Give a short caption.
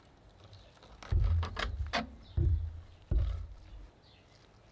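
Filleting knife and gloved hands skinning a blue cod fillet on a plastic cutting board.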